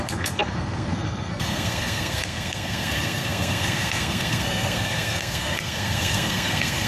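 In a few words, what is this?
sizzling beef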